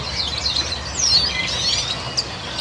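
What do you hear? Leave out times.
A chorus of many small caged birds, canaries among them, chirping and twittering continuously in a dense mix of quick high chirps and trills.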